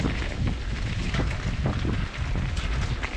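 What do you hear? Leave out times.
Mountain bike descent on a rough dirt trail.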